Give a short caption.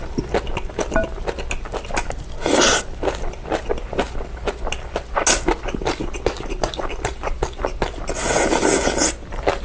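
Close-up eating of napa cabbage kimchi with rice: crunchy bites and wet chewing, with many small crackles and a few louder bites.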